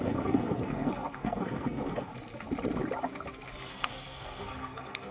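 A scuba diver's exhaled bubbles gurgling out of the regulator for about three seconds, heard underwater, then quieter.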